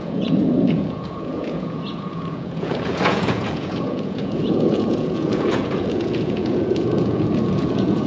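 Small kayak trailer being pushed by hand over the street and concrete driveway: its wheels rumble on the pavement, with scattered clicks and knocks.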